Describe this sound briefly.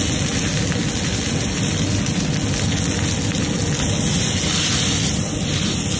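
Lamb leg steaks and butter sizzling in a frying pan over a gas flame: a steady hiss and crackle.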